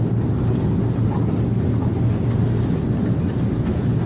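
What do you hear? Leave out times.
Escalator machinery running: a steady low mechanical hum and rumble, with a few faint clicks now and then.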